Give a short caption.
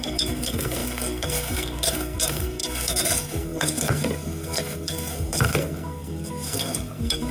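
Wooden chopsticks stirring popcorn in a metal pot as it is coated in caramel: repeated clicks and taps of the sticks against the metal and the rustle of the popcorn.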